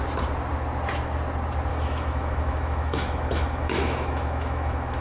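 Several sharp clicks and knocks of small metal fittings being handled on a cable termination insulator, the loudest about three and a half seconds in, over a steady low hum.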